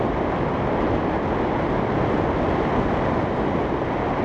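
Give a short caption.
Loud, steady wind noise on an action camera's microphone from the airflow of a tandem paraglider flight.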